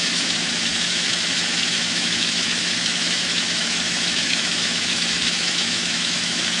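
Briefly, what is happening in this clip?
A tub of about two thousand dubia roaches crawling over one another: a steady, dense rustling hiss.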